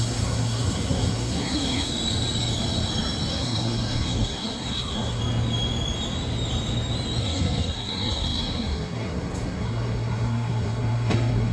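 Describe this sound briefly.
KRL Commuter Line electric train braking along the platform.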